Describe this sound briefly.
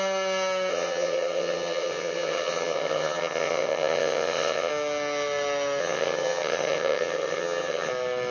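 American Signal T-121 Tempest outdoor warning siren sounding a short alert test.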